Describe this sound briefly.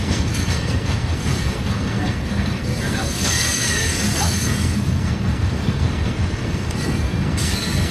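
Freight cars of a Norfolk Southern train rolling past: a steady rumble and clatter of steel wheels on rail.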